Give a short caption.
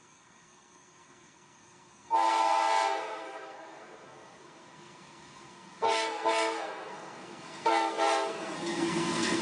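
CSX freight locomotive's air horn sounding the grade-crossing signal, two long blasts, a short one and a last one, a chord of several tones. The last blast runs into the loud rumble and roar of the locomotive and autorack cars passing close by. Before the horn, faint steady insect chirping.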